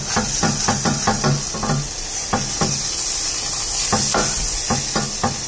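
Wooden spoon stirring a butter-and-flour roux in a stainless steel saucepan, making repeated short scrapes against the pan, about three a second, over a faint steady sizzle, with a louder knock near the end.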